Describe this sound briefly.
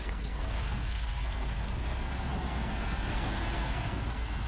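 Heavy diesel engines of a bulldozer and dump trucks working steadily.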